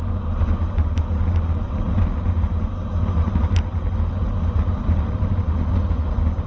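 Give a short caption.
Wind buffeting the microphone of a camera riding on a racing bicycle, a loud steady rumble with scattered short clicks and knocks.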